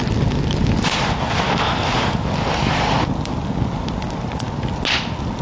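Wood campfire crackling, with a handful of sharp pops from the burning logs, the loudest about four and a half seconds in.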